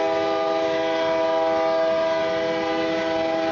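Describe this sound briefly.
Freight train of covered hopper cars rolling past on the rails.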